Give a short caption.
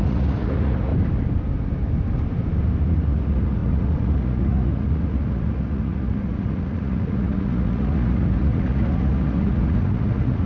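Steady road noise from a moving vehicle, heard from outside: tyre and wind rush with a low engine hum that fades and returns.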